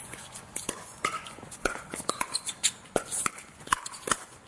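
Pickleball paddles hitting a hard plastic ball in a fast doubles rally at the net: a rapid, irregular run of sharp pops.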